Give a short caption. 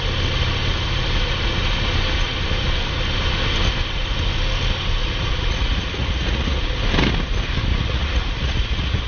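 2008 Yamaha Roadliner's air-cooled V-twin engine running steadily at cruising speed under a continuous rush of wind and road noise, heard from the saddle behind the windshield.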